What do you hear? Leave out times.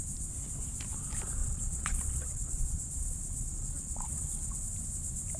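Steady high-pitched chirring of insects, over a low rumble of wind, with scattered small knocks and drips as a kayak is paddled along.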